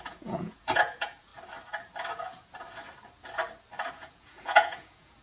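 Stainless boiler stay being screwed by hand into a freshly tapped hole in a stainless steel boiler wrapper: irregular metallic ticks and scrapes as the threads catch and grate, with one sharper click about four and a half seconds in. The fit is tight, the stainless threads close to galling.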